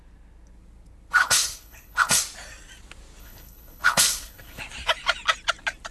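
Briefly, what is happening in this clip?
Two women laughing hard.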